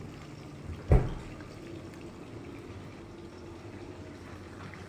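Steady sizzling hiss of chicken wings deep-frying in hot oil, with one sharp knock about a second in.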